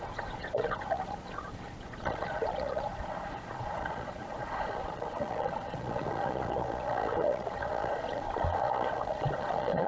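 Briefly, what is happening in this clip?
Underwater sound picked up by an action camera sealed in its waterproof housing: muffled, irregular gurgling and swishing of water.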